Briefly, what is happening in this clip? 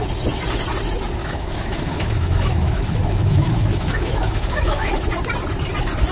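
Red coloured pencil scratching on paper in quick, repeated shading strokes, faint over a low steady hum.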